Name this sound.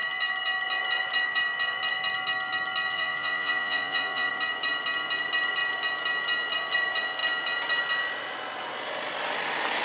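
crossing bell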